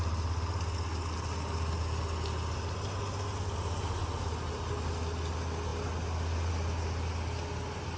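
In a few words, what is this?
boat engine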